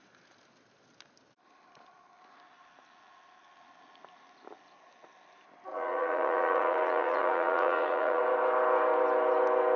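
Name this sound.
train horn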